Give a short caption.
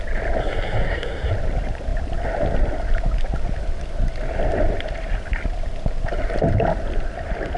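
Muffled underwater water noise picked up by an action camera held below the surface.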